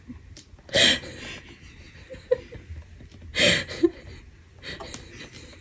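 Two short breathy human vocal sounds, about a second in and again near the four-second mark, with a few faint small blips between them.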